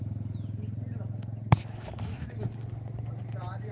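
Motorcycle engine running steadily at a low pitch, with one sharp click a little under halfway through.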